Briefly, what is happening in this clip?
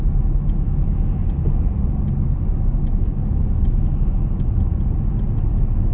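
A car idling at a standstill, heard as a steady low rumble with surrounding street traffic while it waits at a red light.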